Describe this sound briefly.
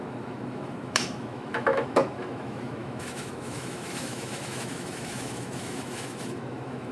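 Plastic bag of sliced onions crinkling in gloved hands.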